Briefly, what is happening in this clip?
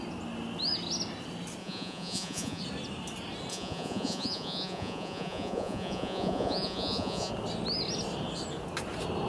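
Jet airliner passing overhead.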